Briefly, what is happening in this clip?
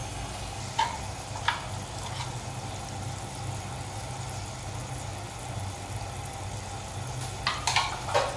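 Water heating in a saucepan on a gas stove under a steady low hum.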